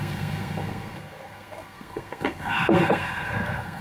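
A ceramic coffee mug and a thermos jug being handled on a table: a small click, then a sharp clink of the mug being set down about three seconds in, followed by a brief hiss.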